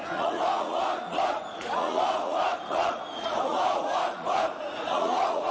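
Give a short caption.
A large crowd of street demonstrators chanting slogans together in rhythm.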